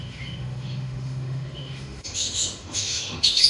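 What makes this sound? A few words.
bird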